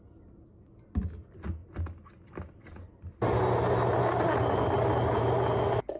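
Personal bullet-style blender motor running for about two and a half seconds, blending fruit, greens and juice into a smoothie, then cutting off sharply. Before it starts there are a few short knocks and clicks.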